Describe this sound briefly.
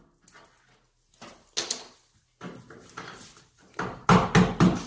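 Hammer striking a chisel against wall tile, chipping out tile to open up the wall around a shower valve.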